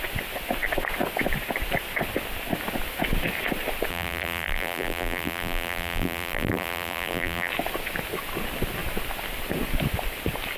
Stabulankiai, Lithuania, tadpoles underwater
young tadpoles churning/chewing in a swamp. hydrophone recording. very silent sounds, so recording gain was set to maximum - there's a lot of hiss, even on Sound Devices...